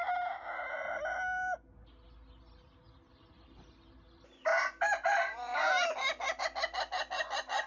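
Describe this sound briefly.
Roosters crowing.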